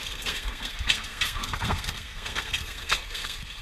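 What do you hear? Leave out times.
Horse-drawn carriage clattering and rattling as it rolls along, with a steady run of irregular clicks and knocks over a low rumble.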